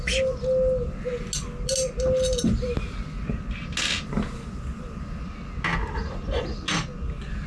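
Screws and small metal fittings clinking and rattling as they are picked through by hand, with a couple of sharper clicks near the end.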